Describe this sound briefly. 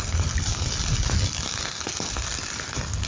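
Steaks sizzling on a wire grill over campfire coals, with fine crackling ticks from the fire.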